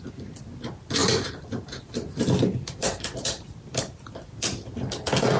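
Small irregular clicks and taps, about six or seven spread over the few seconds, as fingers pry at and lift small parts out of an opened iPhone 3GS's metal and plastic housing.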